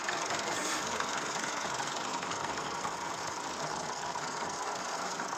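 Massey Ferguson tractor diesel engines running steadily, close by.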